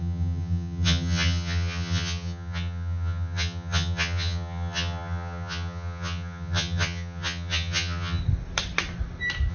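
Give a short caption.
Torque wrench ratcheting on cylinder head bolts: many sharp, irregular clicks as the bolts are brought up to 39 newton-metres in the tightening sequence.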